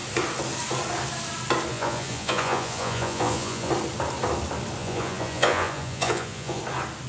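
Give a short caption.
A spoon stirring a thick, simmering milk-and-cheese dish in a non-stick pan: irregular scrapes and clacks of the spoon against the pan over a steady sizzling hiss.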